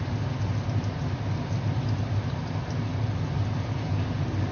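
Lentil meatballs frying in shallow oil in a pan over a gas flame: a steady sizzle with faint scattered crackles over a steady low hum. They are browning in the oil.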